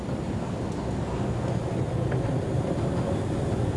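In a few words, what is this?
station ambience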